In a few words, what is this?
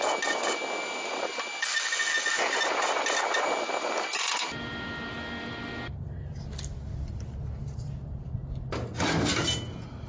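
welder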